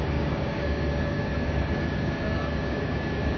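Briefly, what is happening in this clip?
Detroit Diesel Series 60 diesel engine of a 1992 Neoplan AN340/3 coach running steadily at freeway cruising speed, heard from inside the passenger cabin as a low rumble under road and tyre noise. A faint steady whine runs under it.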